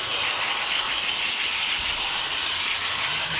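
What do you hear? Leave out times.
Steady hissing rumble of an HO-scale model train rolling along its track, heard from a camera riding on the train, with a few faint clicks.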